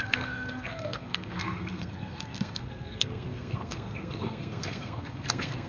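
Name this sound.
rooster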